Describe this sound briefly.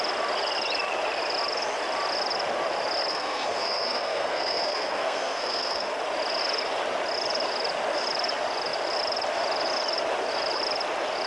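Wild bush ambience.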